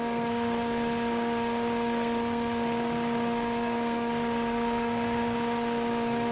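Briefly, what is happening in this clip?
Steady hiss with a constant, unwavering hum and its overtones, holding one pitch and one level throughout.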